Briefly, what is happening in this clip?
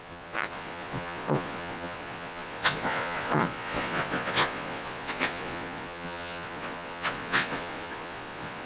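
Hand handling of two-stroke intake parts, a plastic reed valve block and metal pieces, on a workbench: scattered clicks and light knocks.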